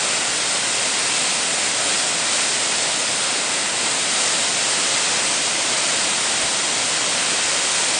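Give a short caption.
A tall waterfall of three tiers, about 125 m in all, pouring onto rocks: a steady, loud rush of falling water, bright and hissy, with no change in level.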